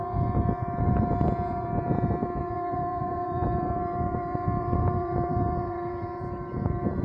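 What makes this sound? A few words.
ship horn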